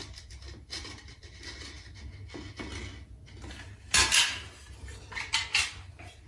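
Metal caulking gun laying silicone into a crack in a tiled shower pan: faint rustling, then two sharp clacks close together a little past halfway, followed by a few lighter clicks.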